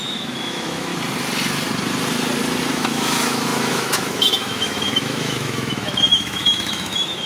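Street noise, mainly an engine running close by, with a thin high tone coming and going over it from about four seconds in.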